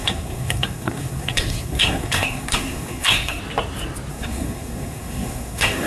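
Light metallic clicks and taps, irregularly spaced, as an Allen key is worked in the clamp screws of a folding clothesline's metal spreader-bar corner to tighten it.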